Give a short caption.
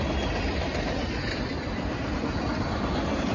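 Cars of a mixed freight train (gondolas, flatcars, covered hoppers and tank cars) rolling past close by: a steady rumble of steel wheels on rail.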